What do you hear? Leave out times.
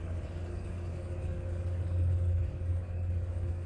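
Vaporetto water bus engine running steadily under way, a low steady drone, with the rush of water and air around the moving boat.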